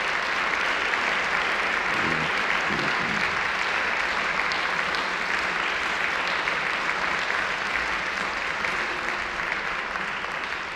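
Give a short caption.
Audience applauding in a large concert hall.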